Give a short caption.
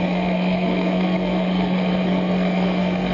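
Kawasaki Ninja 250R parallel-twin engine running at steady road speed under a haze of wind and road noise.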